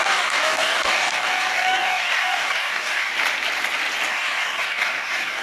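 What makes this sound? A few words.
audience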